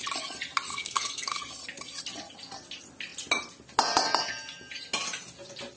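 Metal spoon clinking and scraping against stainless steel bowls as curd is scooped onto raw chicken: an irregular run of small clinks and taps, some ringing briefly, with a louder scraping clatter about four seconds in.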